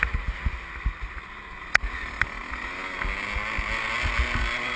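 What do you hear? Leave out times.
Motocross bike engine revving hard as the bike is ridden round the track, its pitch repeatedly climbing and dropping with the throttle and gear changes. Heavy wind rumble on the helmet-mounted camera, with scattered knocks from the bike over the rough track.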